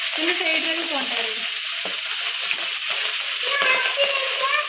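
Food frying in hot oil in a pan, a steady sizzling hiss, with someone's voice heard indistinctly twice over it.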